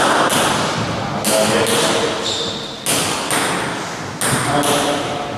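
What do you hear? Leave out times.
A table tennis ball clicking off bats and the table in rallies, heard over spectators' voices. There are two long swells of crowd noise.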